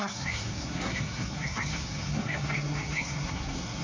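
Ducks giving short, high calls, about two a second, over a steady low hum.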